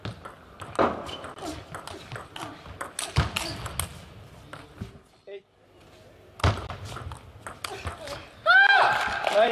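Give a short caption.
Table tennis rallies in a large hall: the plastic ball clicking off rackets and table, with several hard knocks.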